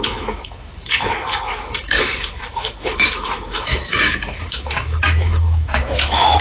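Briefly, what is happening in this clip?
Spoons and forks clinking against ceramic soup bowls, with close chewing and several long slurps as thukpa noodles are sucked up from the spoon.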